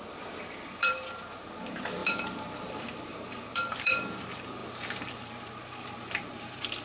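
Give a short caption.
Wooden chopsticks stirring salted napa cabbage pickles in a glass bowl, clinking against the glass about half a dozen times, each clink with a short ring.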